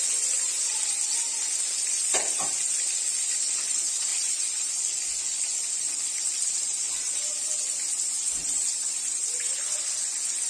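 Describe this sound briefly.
Turmeric-coated eggplant slices sizzling in hot oil in an iron kadai.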